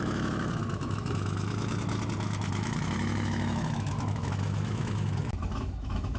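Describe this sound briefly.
Twin-turbo 427 LS V8 of a Buick Skylark idling steadily, with two short throttle rises, as the car is driven onto a trailer.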